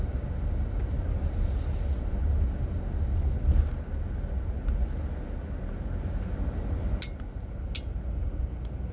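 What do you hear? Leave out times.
A car driving, heard from inside the cabin: a steady low road-and-engine rumble, with a few light clicks.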